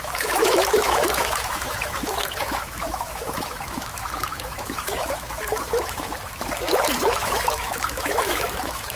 Unnamed Road, Česká Lípa, Česko - Šporka creek
The sound of running water in the Šporka creek, a random dog came for a drink. Tascam DR-05x, built-in microphones
31 October, 14:39